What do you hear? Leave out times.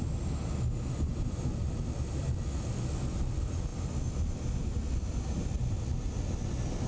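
Seaplane's propeller engines droning, heard inside the passenger cabin as the floatplane descends low over the water to land.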